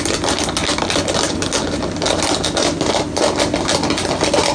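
Photo negatives' sleeves being opened and handled: faint, irregular crinkling and rustling with many small clicks.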